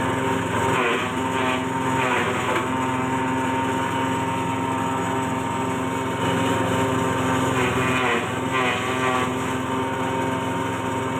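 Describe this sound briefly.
Small petrol engine driving a grass chopper (mesin cacah) running steadily at high speed. Several times the pitch dips briefly under a louder chopping rush as grass is fed into the blades.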